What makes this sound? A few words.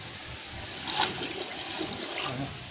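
running water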